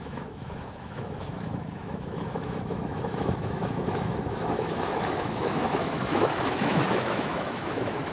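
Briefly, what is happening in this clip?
A sailing dinghy passing by from left to right: water washing along the hull.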